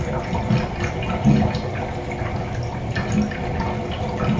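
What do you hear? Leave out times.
Water draining out of a fiberglass bathtub: a steady gurgling flow with irregular low glugs.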